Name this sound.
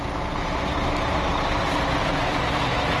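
concrete truck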